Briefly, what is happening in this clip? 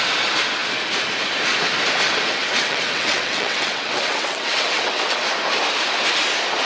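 Freight cars of a slow mixed freight train rolling past, a steady rolling noise from the wheels on the rail, with many sharp clicks of the wheels over the track.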